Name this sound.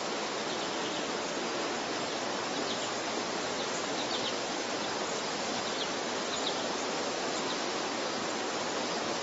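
cricket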